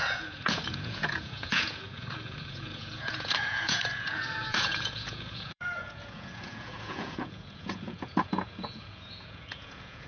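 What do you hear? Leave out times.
About a dozen sharp, separate knocks of a heavy knife striking.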